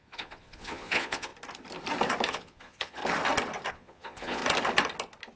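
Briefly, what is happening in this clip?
Homemade boat steering gear creaking as the wheel is swung back and forth.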